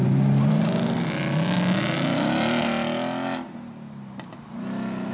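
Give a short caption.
Cars driving off one after another, engines revving and accelerating.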